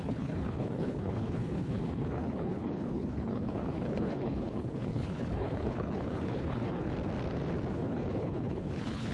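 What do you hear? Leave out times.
Wind rushing over the microphone of a Honda CB500X at road speed.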